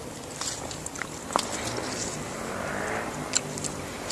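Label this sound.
vehicle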